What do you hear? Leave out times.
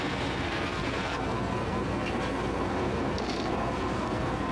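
Steady rush of water along the hull and rudder of a sailing barge under way, mixed with wind on the microphone.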